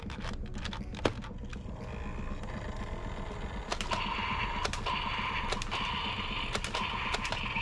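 Toy foam-dart blaster firing semi-automatic, a sharp click with each shot, irregularly about once a second. About halfway in a steady high-pitched hum comes in under the shots.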